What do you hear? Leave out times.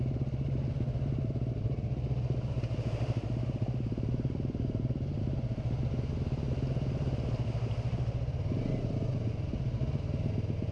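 Sport motorcycle's engine running at low, steady revs while ridden slowly over a rutted, muddy dirt road, with small shifts in revs now and then.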